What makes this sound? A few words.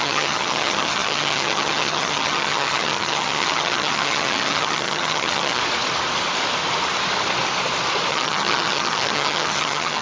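stream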